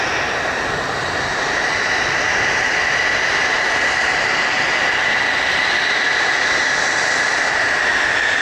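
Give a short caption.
Mitsubishi F-2 fighters' F110 turbofans at taxi power.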